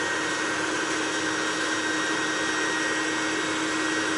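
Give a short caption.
Handheld electric air pump running steadily, its motor whining at a constant pitch over a rush of air as it inflates a vinyl paddling pool through the valve.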